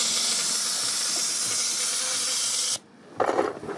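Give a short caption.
Steady hiss of steam escaping from a live-steam miniature Mogul locomotive.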